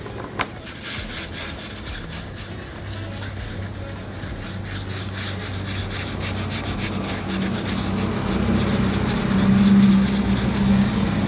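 Oil pastel stick, a Caran d'Ache Neopastel, scrubbed hard in small circles on smooth Bristol board paper: a continuous dry rubbing and scratching made of many quick strokes. It gets louder about two-thirds of the way through.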